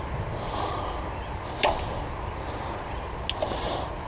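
Two sharp clicks about a second and a half apart, the first louder, from hand work on a rubber fuel hose and its clamp at the carburettor.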